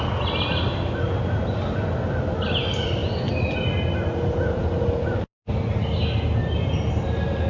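Songbirds singing in a leafy woodland: short chirping phrases come and go over a steady low background rumble. The sound drops out for a moment about five and a half seconds in.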